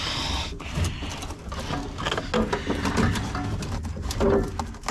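Scattered light clicks, knocks and rustling from hands working at parts under a car's dashboard, with about half a dozen small knocks spread through.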